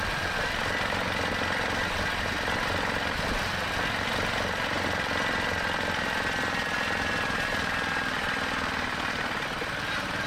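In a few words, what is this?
motorcycle engine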